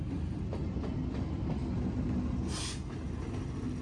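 Pakistan Railways diesel-electric locomotive passing close by with a passenger train: a heavy, steady low rumble and engine drone. A short, sharp hiss comes about three seconds in.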